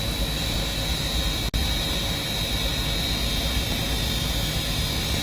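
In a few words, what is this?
ambient noise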